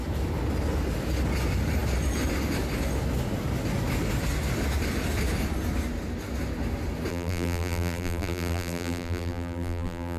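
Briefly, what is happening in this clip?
Freight cars of a CSX mixed freight train rolling past: a steady rumble of steel wheels on rail, with the clickety-clack of wheels passing over rail joints.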